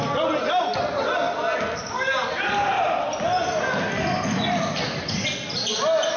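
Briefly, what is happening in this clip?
Basketball being dribbled on a hardwood gym floor, with the bounces mixed into indistinct shouting and chatter of players and onlookers in a large gym.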